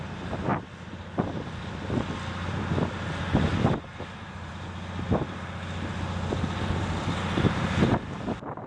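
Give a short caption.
An engine running with a steady low hum.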